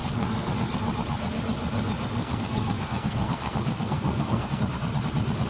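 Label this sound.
feed mixer engine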